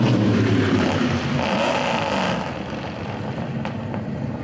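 A car engine running, its pitch falling steadily through the first second and a half, with a short rush of noise around two seconds in, after which it fades.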